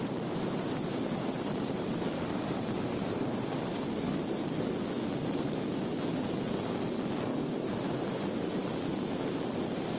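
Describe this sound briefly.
Steady rush of wind over the camera microphone from the airflow of a hang glider in flight.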